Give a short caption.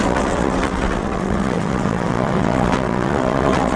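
Cabin sound of a 2000 New Flyer D60LF articulated diesel bus: the engine and drivetrain run steadily, the engine note slowly rising and falling, over road noise with scattered rattles and clicks from the interior.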